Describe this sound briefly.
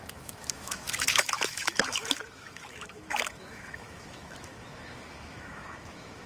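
A Shetland sheepdog wading into a lake's shallows.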